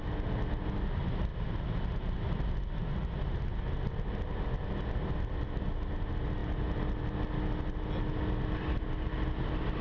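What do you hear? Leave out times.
Renault Mégane RS 265 cruising at motorway speed, heard from inside the cabin: a steady engine drone under loud, even tyre and wind noise.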